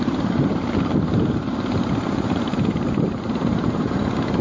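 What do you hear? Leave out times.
Engines of wooden fishing boats running steadily as the boats push through breaking waves, a constant low rumble mixed with surf and wind.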